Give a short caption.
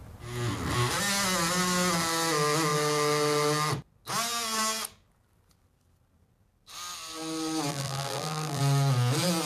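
Cordless DeWalt oscillating multi-tool buzzing as its blade cuts a fixture-box hole into the ceiling along a traced outline. Its pitch wavers as the blade bites.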